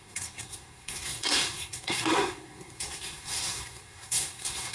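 Small metallic clicks and knocks of a screwdriver and the parts of a Webley Junior air pistol being handled during disassembly, with two louder knocks close together about one and a half seconds in.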